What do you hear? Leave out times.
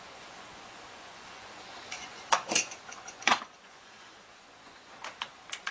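Sharp clicks as the stainless-steel electric kettle's lid is snapped shut.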